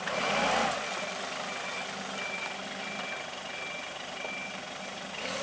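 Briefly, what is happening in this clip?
Forklift engine running.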